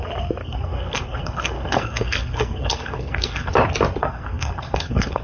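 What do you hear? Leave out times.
Close-miked eating sounds of grilled Filipino barbecue eaten by hand: chewing and biting, with many scattered sharp crunchy clicks.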